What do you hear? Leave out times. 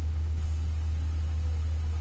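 Steady low rumble or hum that does not change.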